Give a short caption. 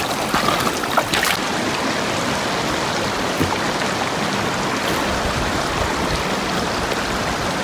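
Mountain creek water rushing steadily.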